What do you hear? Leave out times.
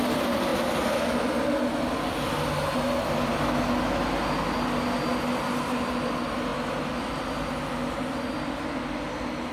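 LNER InterCity 225 train (Class 91 electric locomotive 91130 with Mark 4 coaches and driving van trailer 82223) rolling slowly into the platform, with running and wheel noise over a steady hum.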